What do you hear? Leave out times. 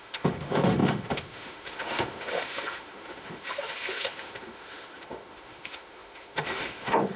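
Canoe hull scraping and knocking as it is pushed off the bank into the water.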